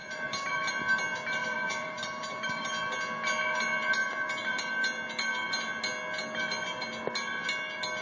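Railroad grade-crossing warning bell ringing steadily, with rapid even strokes several times a second and a ringing tone between them: the crossing is active for an approaching train.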